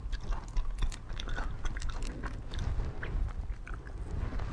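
Close-miked crackling and clicking of a cooked shrimp's shell being peeled apart by hand, with biting and chewing of the shrimp meat.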